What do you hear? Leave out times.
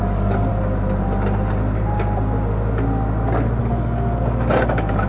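Backhoe loader's diesel engine running steadily as the backhoe arm is worked on its hydraulic levers.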